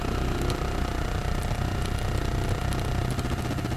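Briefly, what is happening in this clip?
Motorcycle engine running steadily at low town speed, heard from a camera mounted on the bike; the sound is mostly a low, even hum at a constant level.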